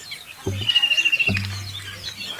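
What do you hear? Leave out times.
Deep drum beats over birds chirping.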